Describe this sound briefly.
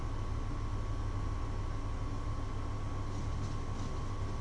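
Steady low electrical hum with a constant thin whine above it, as from a kitchen appliance running.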